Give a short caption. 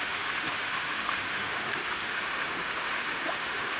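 Lake water sloshing and splashing softly around a wading angler and a hooked sturgeon being drawn in at the bank: a steady watery hiss with a couple of faint clicks.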